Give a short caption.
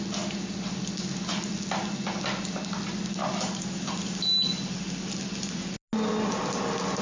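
Kebabs frying faintly in a pan over a steady low hum, with scattered light clinks of utensils.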